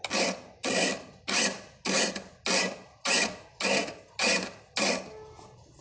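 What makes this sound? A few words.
file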